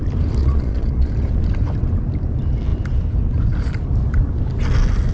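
Wind buffeting the microphone: a steady, fluttering low rumble. It carries a few small ticks and a short rush of noise about four and a half seconds in.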